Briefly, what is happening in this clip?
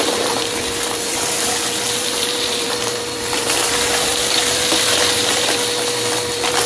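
Vacuum cleaner running steadily with a constant motor whine.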